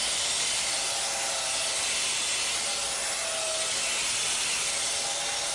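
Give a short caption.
Belt sander running across a solid cherry tabletop: a steady, loud hiss of the abrasive belt on wood over a faint motor hum.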